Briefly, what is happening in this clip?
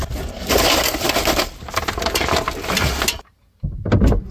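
A bicycle is pushed into a car's boot, its frame and wheels knocking and rattling against the boot. After a cut come a few short knocks and clicks as someone climbs in through the open driver's door into the seat.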